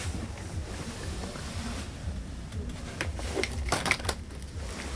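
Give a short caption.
Irregular clicking and rustling of hands handling the controls and a paper tag around the steering column inside a truck cab.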